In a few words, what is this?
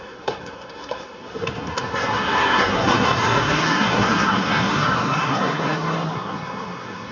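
car horn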